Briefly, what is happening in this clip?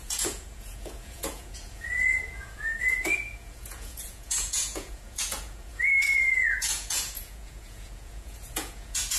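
A caged songbird giving the 'tretekan' call of a trotol.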